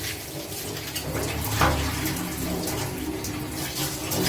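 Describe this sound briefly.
Kitchen tap running into a stainless-steel sink as tomatoes and an onion are rinsed by hand in a bowl under the stream, with a few knocks of the bowl and vegetables.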